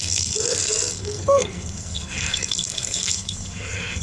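Garden hose spraying a thin stream of water onto grass and a wet kitten, a hissing splatter that comes and goes in spells. A short voice-like sound rises about one and a half seconds in.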